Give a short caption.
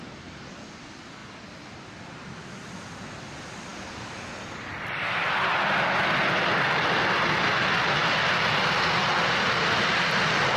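F-22 Raptor fighter jets running their engines at takeoff power, loud.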